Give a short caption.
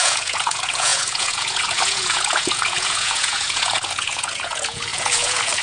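Water running from a pipe into a metal basin while red beans are rinsed and stirred by hand, with irregular small splashes throughout.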